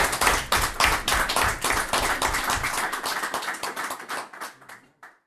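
An audience applauding, many hands clapping at once; the applause thins out and stops about five seconds in.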